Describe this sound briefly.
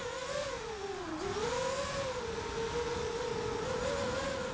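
The Cobra 2204 2300KV brushless motors and DAL 5045 tri-blade propellers of a 210-size FPV racing quadcopter, whining on a 4S battery. The pitch swoops up and down without pause as the throttle is worked, with sharp drops where the throttle is chopped, heard through the onboard GoPro.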